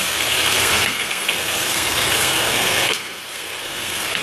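Long green chilies sizzling steadily in hot oil in a metal wok, fried until half-cooked, with a few sharp clinks of a metal spatula against the wok as they are turned.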